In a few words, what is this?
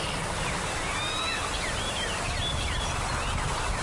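bald eagle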